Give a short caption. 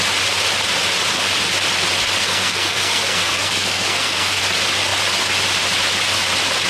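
Small waterfall cascading steadily: a constant hiss of falling water, with a faint steady low hum underneath.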